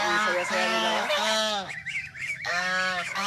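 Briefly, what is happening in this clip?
Domestic geese honking over and over, loud calls in quick runs of two to four with short pauses between the runs.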